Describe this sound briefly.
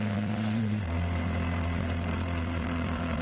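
Yamaha WR250R's single-cylinder four-stroke engine running under way, its pitch climbing and falling with the throttle and dropping sharply a few times at shifts. Wind noise and rattle come through the handlebar-mounted camera.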